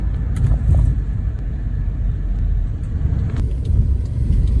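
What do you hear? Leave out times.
Low steady rumble of a moving vehicle's engine and road noise, heard from inside the cabin, with a few light clicks.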